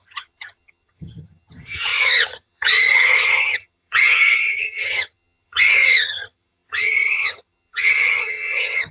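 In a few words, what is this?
animal squeal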